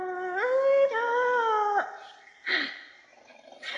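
A woman singing Hmong kwv txhiaj in the lug txaj style, unaccompanied, holding long wavering notes that slide up and down. The line breaks off about two seconds in, followed by a short breathy sound and a pause.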